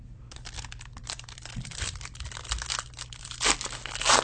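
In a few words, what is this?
foil wrapper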